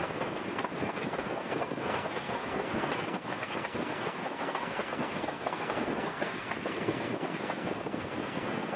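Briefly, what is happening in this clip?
Chepe passenger train running along the track, heard from an open window of one of its cars. It is a loud, steady rumbling rush of wheels on rail, with many small irregular knocks all through.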